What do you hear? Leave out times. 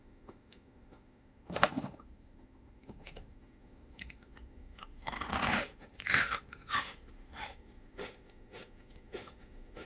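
Crisp fried shrimp-head snack being chewed.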